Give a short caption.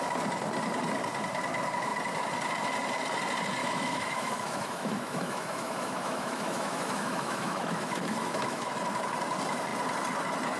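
Krauss 5-inch gauge miniature locomotive and its train running along the track: a steady mechanical running sound with a steady high whine and irregular low knocks.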